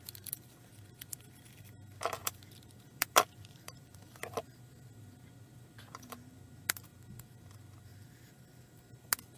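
Scattered metal clicks and clinks of a small wrench working the nuts that hold the tip on a Weller soldering gun, with the tool and loose parts being handled. The loudest click comes a little under three and a half seconds in.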